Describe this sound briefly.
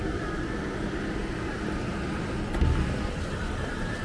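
Town street traffic: cars and motorcycles running past.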